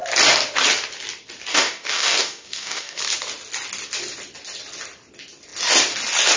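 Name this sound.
packaging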